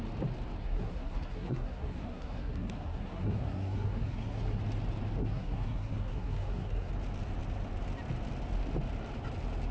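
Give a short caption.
Steady low road rumble inside the cabin of a 2007 Lexus LX 470 driving on a wet highway, from the engine and new Michelin Defender all-season tyres on wet pavement.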